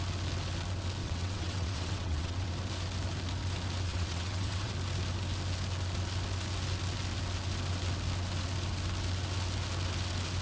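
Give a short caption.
Inside a car driving in the rain: a steady low rumble of the car and its tyres on the wet road, with rain hissing on the bodywork and windshield.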